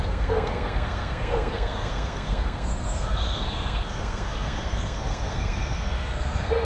the sound of freight trains is audible day and night. in spring and summer time, people hang out here for fun and recreation.
(SD702, Audio Technica BP4025)